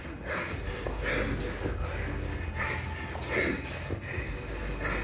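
A man breathing hard in a steady rhythm as he does one-arm kettlebell snatches: sharp, forceful breaths in pairs about three-quarters of a second apart, one pair every two seconds or so, timed to the reps. This is the laboured breathing of the late stage of a long high-rep set.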